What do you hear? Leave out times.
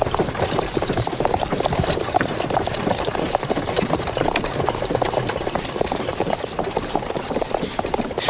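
Horses' hooves clopping and a horse-drawn covered wagon rattling along a dirt road: a dense, steady run of clops and knocks with a steady high hiss above.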